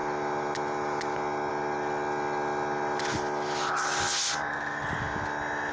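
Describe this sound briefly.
A steady machine or electrical hum made of several fixed tones, with a few faint clicks and knocks over it.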